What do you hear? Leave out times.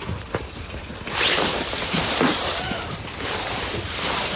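A sheep moving about in its pen: irregular rustling and scuffing of hooves and body on the bedding.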